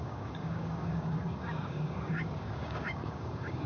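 Geese honking: several short calls scattered through a few seconds, over a low steady hum.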